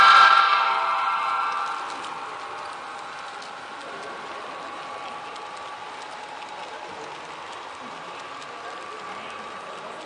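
Sound-equipped HO-scale model diesel locomotive blowing its multi-chime horn, loudest in the first second and fading out about two seconds in. A steadier, quieter hum with faint lingering tones follows, along with light clicking of the train on the track.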